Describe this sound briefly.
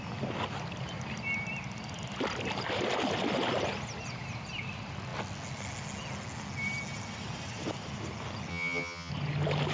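Water splashing and sloshing as a hooked flathead catfish thrashes at the pond's edge while being landed.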